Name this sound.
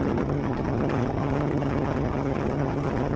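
motorcycle engine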